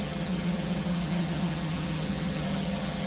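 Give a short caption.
Steady electrical mains hum with a faint hiss underneath, at an unchanging level.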